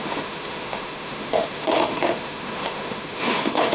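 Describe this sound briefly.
Plastic rings clacking and knocking as they are dropped one after another onto the post of a plastic ring-stacking toy, in scattered light clicks with a few sharper knocks.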